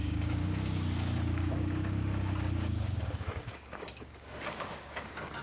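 A Suzuki Jimny's engine running steadily at low revs, then cutting out a little over three seconds in. After that only a faint low hum and a few light knocks are left.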